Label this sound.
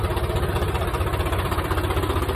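tractor engine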